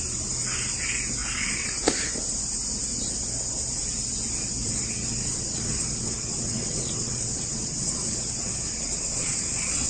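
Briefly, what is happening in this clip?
Steady, high-pitched nighttime chorus of insects.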